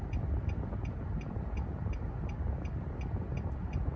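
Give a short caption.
Steady road and engine rumble inside a moving car's cabin.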